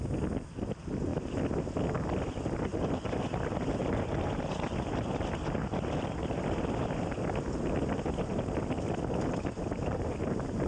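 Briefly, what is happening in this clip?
Wind buffeting an action camera's microphone on a bicycle ridden at about 26 mph: a loud, steady, fluttering rush that keeps on throughout.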